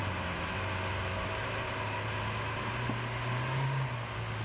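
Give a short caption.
Lamborghini Aventador SV Roadster's 6.5-litre V12 running at low revs as the car moves off slowly.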